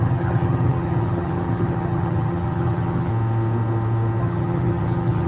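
A steady mechanical hum with a strong low drone and several higher tones above it, holding the same level and pitch throughout.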